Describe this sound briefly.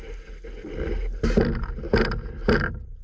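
Muffled underwater sound picked up by a camera in a waterproof housing.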